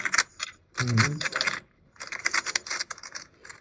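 Rapid plastic clacking of a 3x3 speedcube being turned fast during a timed solve, in runs broken by short pauses about one and two seconds in.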